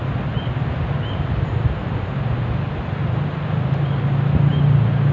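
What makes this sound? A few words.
bird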